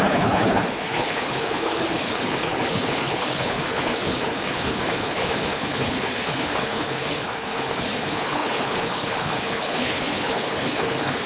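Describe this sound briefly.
CDRA 500 hydraulic wheelset press running.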